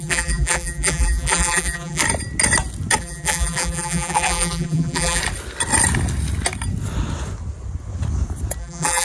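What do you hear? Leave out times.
Metal hoe blade chopping and scraping into stony, gravelly soil.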